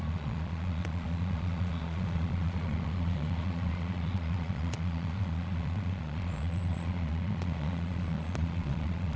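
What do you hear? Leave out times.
Freight train of wagons loaded with railway sleepers rolling past, a steady low rumble of wheels on the rails with a few faint clicks, and wind on the microphone.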